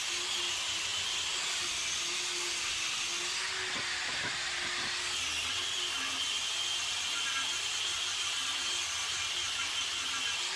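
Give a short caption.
A few knocks.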